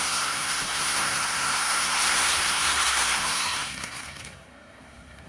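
Infinity Nado spinning top whirring as it spins on its rip-cord launcher just after the pull, the pitch falling steadily as it slows. The whir dies away about three and a half seconds in.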